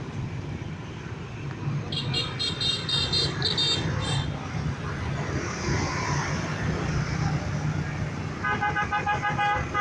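Road traffic runs past with a steady hum, broken by two runs of rapid beeping horns. A high-pitched run starts about two seconds in, and a louder, lower-pitched run of about eight quick beeps comes near the end.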